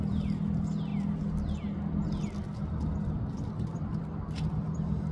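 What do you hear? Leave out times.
Northern cardinal singing: repeated runs of quick whistled notes, each sliding down in pitch, several phrases with pauses between.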